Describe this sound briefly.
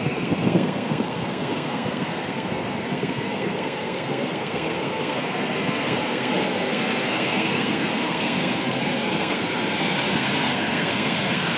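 Boeing 707 tanker's four Pratt & Whitney JT3D turbofans at high power on the takeoff roll, the roar growing steadily louder as the jet approaches.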